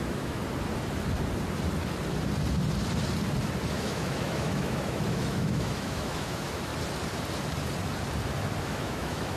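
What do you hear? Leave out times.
Heavy rain falling steadily with rolls of thunder.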